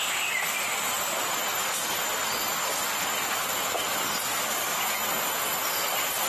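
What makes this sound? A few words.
insects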